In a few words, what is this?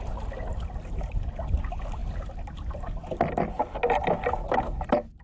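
wind and water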